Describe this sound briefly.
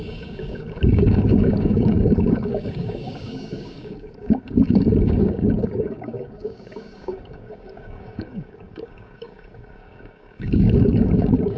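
Scuba regulator breathing heard underwater.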